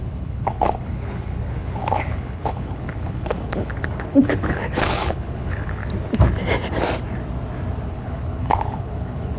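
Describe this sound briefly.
Papers and cups being gathered up off a hard floor: scattered rustles and crinkles of paper with light taps and clicks.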